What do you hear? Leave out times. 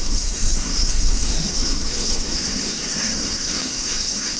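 Insects buzzing in a steady, high, even drone, over a low, uneven rumble that is the loudest thing heard.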